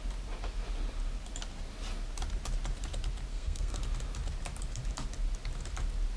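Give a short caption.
Typing on a computer keyboard: quiet, irregular key clicks.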